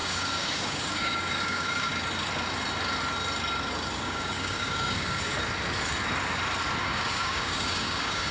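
Komatsu PC228US LC excavator running under load as it swings and works its boom and bucket, a steady machine noise with a high whine held on one pitch.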